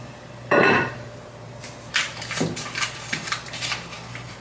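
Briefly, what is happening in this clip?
Food frying in oil in a frying pan. A few knocks and clinks of cookware come first.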